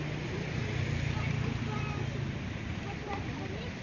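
Road traffic passing close by: a low rumble that swells about a second in and then eases, with indistinct voices of people nearby.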